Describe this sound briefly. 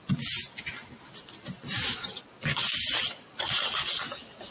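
A sheet of origami paper rustling and crinkling as hands fold it and press the creases, in a series of about five short rustles.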